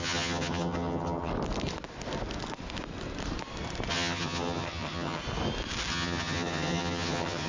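Many fireworks going off at once: irregular bangs and crackles of rockets and aerial shells at various distances, with wind buffeting the microphone as a low rumble.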